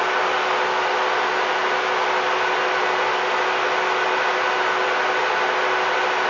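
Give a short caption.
A steady mechanical hum and hiss, like fan noise, with several faint steady high tones running through it and no change at all.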